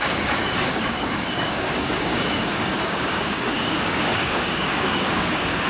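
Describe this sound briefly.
Steam train (Queensland Rail C17 class locomotive 974 and its carriages) passing close by, wheels clattering rapidly over the rails.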